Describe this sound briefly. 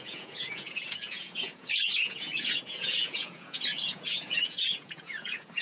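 A large flock of budgerigars chattering and chirping continuously, with wings fluttering as birds take off and land.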